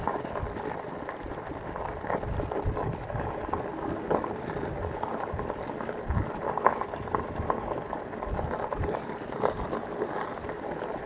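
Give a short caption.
Bicycle tyres rolling over a loose gravel road: a steady crunching hiss peppered with many small clicks and knocks.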